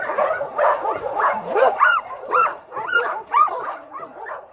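Several dogs barking and yelping in greeting: a dense overlapping burst at first, then a run of high, rising-and-falling yelps about two a second.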